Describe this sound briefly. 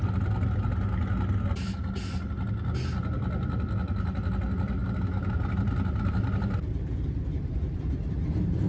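Classic muscle cars' engines running low and steady as the cars cruise slowly past.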